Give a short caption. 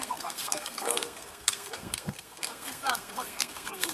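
Horses' hooves clip-clopping on a wet asphalt road as horse-drawn carriages pass, with people's voices talking over them.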